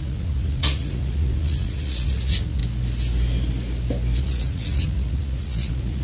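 Toothbrush bristles brushing along the hairline to lay the edges, a faint scratchy sound in short, irregular strokes. A steady low hum runs underneath.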